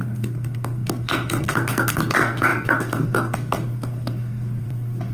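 A small group clapping for about three seconds, a few voices mixed in, over a steady low electrical hum.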